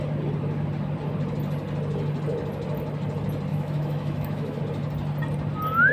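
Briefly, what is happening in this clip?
A mongoose eats raw chicken from a steel bowl with faint occasional clicks over a steady low hum.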